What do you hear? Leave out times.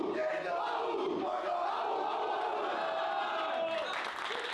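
A team of men shouting together in a huddle, a loud battle cry of many overlapping voices.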